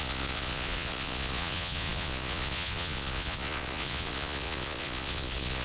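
Diesel engine of a Thaco Forland FC950 4WD truck running steadily as the truck moves slowly at close range, with dry twigs and leaves crackling under its tyres.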